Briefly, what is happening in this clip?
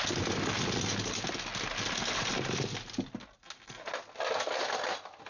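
Ice cubes clattering as they are tipped and shaken out of a plastic tub into a polystyrene box. They come in several spells.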